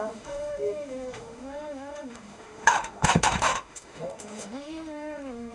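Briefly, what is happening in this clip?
A woman's voice singing a slow tune softly without clear words, with held notes that glide between pitches.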